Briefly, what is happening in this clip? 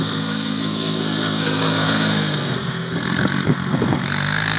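Polaris Sawtooth ATV engine running.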